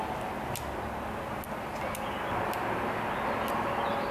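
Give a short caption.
Steady low hum and hiss, with light sharp ticks scattered through it as a small paintbrush is flicked to splatter acrylic paint.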